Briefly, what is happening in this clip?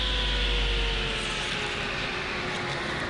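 Table saw coasting down after being switched off, its motor and blade whine falling steadily in pitch.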